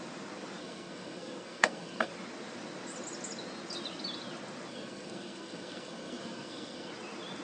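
Outdoor ambience: a steady low background noise with a faint hum, two sharp clicks close together about one and a half seconds in, and small birds chirping high and thin for a few seconds after.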